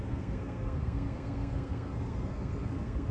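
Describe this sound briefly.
Steady low rumble of distant engines with a faint hum running through it.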